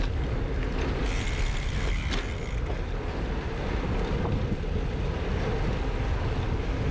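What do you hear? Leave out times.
Riding noise from a Scott Addict Gravel bike: steady tyre noise and wind on the handlebar-mounted camera's microphone as it rolls along at speed.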